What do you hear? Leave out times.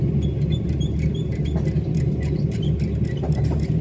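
Steady low rumble of machinery running on a construction site.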